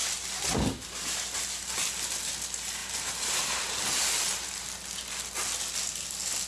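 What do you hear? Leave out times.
Clear plastic bag and bubble wrap crinkling and rustling as a large bagged figure is handled and lifted out of a cardboard box, with a few knocks against the cardboard.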